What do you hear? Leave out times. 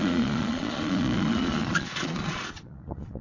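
A few faint steps.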